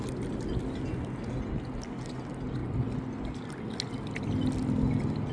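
Small waves lapping and gurgling against the rocks at the water's edge of a windy lake.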